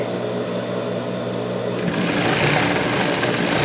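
Industrial lockstitch sewing machine running steadily, stitching through layers of fabric: a motor hum under a fast, even needle chatter that grows busier from about two seconds in.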